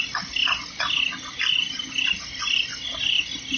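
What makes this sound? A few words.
cricket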